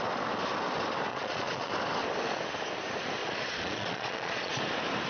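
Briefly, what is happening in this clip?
Heavy diesel earthmoving machinery running at a dirt fill site, over a steady noisy hiss.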